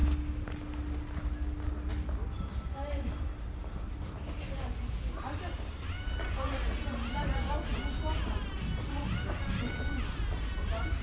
monheim, haus der jugend, jugendliche
mobiltelephon signale, zurufe, schritte
nachmittags
project: :resonanzen - neanderland - social ambiences/ listen to the people - in & outdoor nearfield recordings
18 April 2007